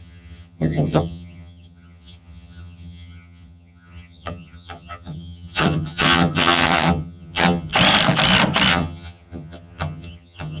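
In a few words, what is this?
impact driver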